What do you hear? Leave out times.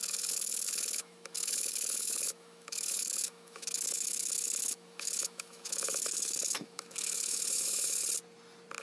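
Hand sanding a carved poplar lure body, rubbed back and forth on a sheet of sandpaper.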